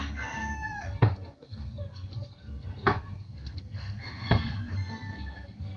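A rooster crowing: one call of a little over a second that drops in pitch at the end, then a fainter crow starting about four seconds in. Three sharp clicks stand out, about one, three and four and a half seconds in.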